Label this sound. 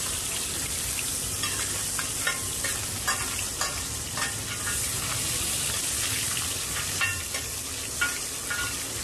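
frying food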